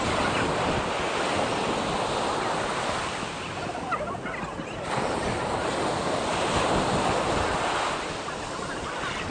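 Ocean surf breaking and washing on a sandy beach, a steady rushing that swells and eases, with wind buffeting the microphone.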